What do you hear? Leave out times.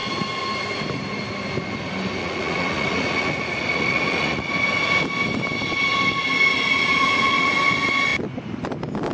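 Electric multiple unit moving past along the platform.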